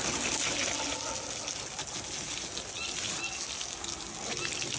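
A strong water jet sprays onto wooden deck boards with a steady rushing spray noise, blasting grime off the planks.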